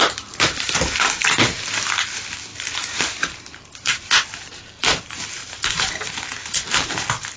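Plastic parcel wrapping (black bin-bag plastic and cling film over bubble wrap) being picked at and torn open by hand, making irregular crinkling and crackling, with a quieter stretch about halfway through.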